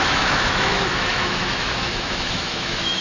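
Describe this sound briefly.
A bus passing close on a wet road.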